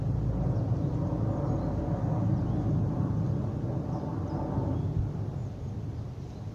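Forest ambience: a low rushing noise, louder in the first half, that fades about five seconds in, with faint high bird chirps scattered throughout.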